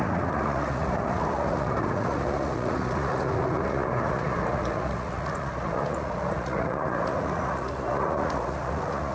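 Steady low outdoor background rumble, swelling a few times in the second half.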